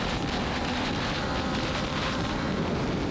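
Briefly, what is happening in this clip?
Sport motorcycle running at highway speed, heard from on board: a steady engine note under heavy wind rush on the microphone.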